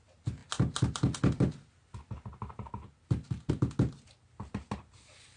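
Clear acrylic stamp block tapping and knocking in quick runs of strikes as a leaf stamp is inked and pressed onto cardstock.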